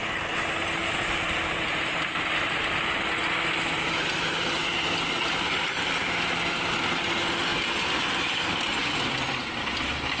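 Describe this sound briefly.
Komatsu crawler bulldozer running, its diesel engine working under load with track clatter as the blade pushes and spreads soil.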